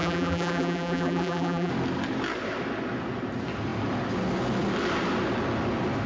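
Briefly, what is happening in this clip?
Motocross bike engine revving up and down as the bike rides the track, very loud and close to overloading the camcorder microphone.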